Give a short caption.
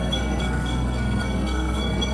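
GE 70-ton diesel-electric switcher locomotive running steadily as it rolls slowly along the track, heard from its front platform.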